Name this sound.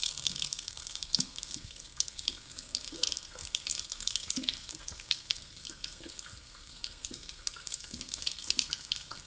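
water tap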